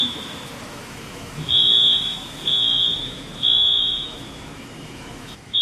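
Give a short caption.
Fire alarm sounding in the temporal-three pattern.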